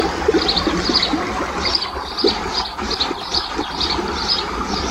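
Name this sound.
chirping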